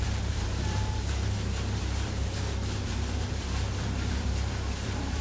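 Pontoon boat under way: water rushing and splashing off the nose of the pontoon float as it cuts through choppy water, over a steady low rumble.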